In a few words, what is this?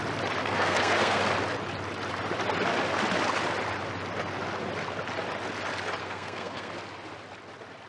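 ship wake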